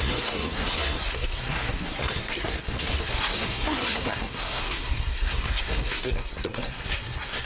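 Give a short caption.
Wind buffeting the microphone aboard a boat on the open sea: a steady rush of noise with a heavy low rumble.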